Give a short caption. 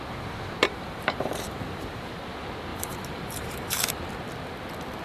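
Sharp clicks of a chef's knife set down on a wooden chopping board.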